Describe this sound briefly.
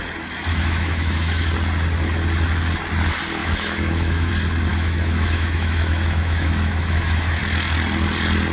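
Cessna 152's four-cylinder Lycoming engine and propeller running at low taxi power.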